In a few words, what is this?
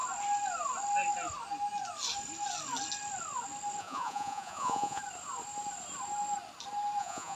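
animal calls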